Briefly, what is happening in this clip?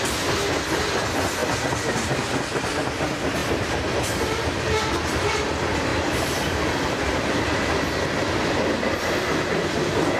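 Coal train hopper cars rolling past steadily: a continuous rumble of steel wheels on rail with clickety-clack over the rail joints.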